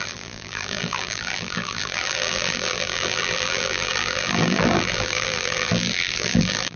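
Kitchen sink faucet running as a dishwasher water inlet valve part is rinsed under it to flush out sediment, with a few short knocks in the later part. The water shuts off suddenly near the end.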